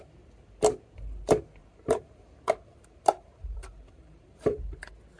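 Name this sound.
slime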